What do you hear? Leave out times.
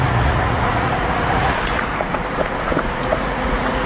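Busy street traffic: vehicle engines running.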